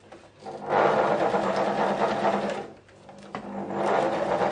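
Electric sewing machine running in two bursts of rapid stitching through fabric, each about two seconds long, with a short stop between them.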